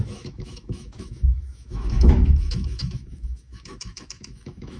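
Rubber eraser scrubbing back and forth on paper, rubbing out pencil guidelines and construction lines. It makes many quick short strokes, with a heavier, duller stretch of scrubbing about two seconds in.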